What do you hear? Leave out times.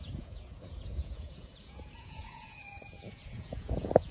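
Boer goats walking on grass: faint, scattered hoofsteps.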